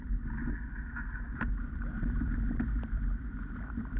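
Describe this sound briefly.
Steady rumbling, rattling noise of travelling fast along a wet trail behind a running dog team.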